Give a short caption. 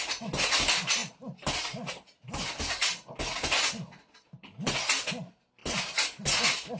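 Gloved punches landing on a heavy punching bag in fast flurries, with forceful grunting exhalations on the strikes.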